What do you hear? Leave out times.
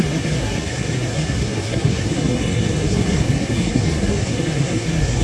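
Steady cabin noise of a car driving at road speed: engine and tyre drone with a low hum, unchanging throughout.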